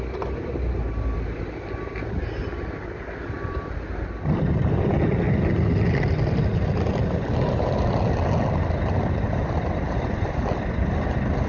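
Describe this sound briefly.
A vehicle's reversing beeper sounds a regular series of short beeps at one pitch over low traffic noise.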